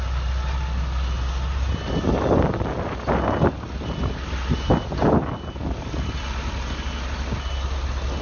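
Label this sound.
wood chipper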